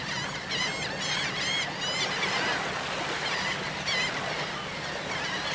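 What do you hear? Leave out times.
Birds giving series of short, repeated calls over a steady wash of waves, with a faint steady low hum underneath.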